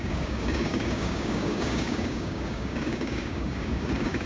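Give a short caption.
Welded rail train's rack cars, loaded with long rail, rolling past at about 40 mph: a steady loud rumble of wheels on rail with repeated clicks as the trucks pass.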